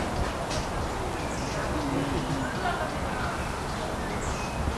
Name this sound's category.
Soundscapes > Nature